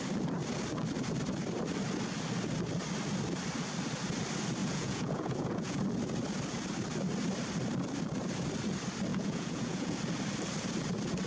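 Strong wind buffeting the microphone over the steady rush of a rough sea with breaking waves.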